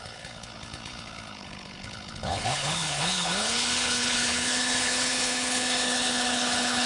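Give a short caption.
Large two-stroke chainsaw with a long bar cutting into a big tree trunk at full throttle.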